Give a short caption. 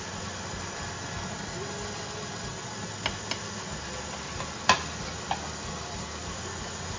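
Metal spoon scraping and clinking on a ceramic plate as diced corn is tipped into a Lamp Cook automatic stirring pot, over a steady hiss of the corn cooking while the pot's paddle stirs it. Scattered clinks and clacks follow.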